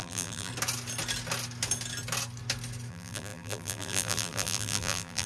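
Coins and tokens clinking and dropping in a coin pusher machine: many quick, irregular clinks over the machine's steady low hum.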